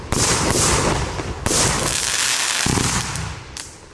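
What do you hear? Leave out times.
Iskra Green Goblin compound firework cake (25 and 30 mm calibre) firing a long run of shots: launch thumps and loud bursting bangs one after another.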